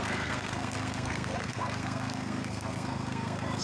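A pause between spoken sentences: faint background voices of the gathered people over a steady low hum.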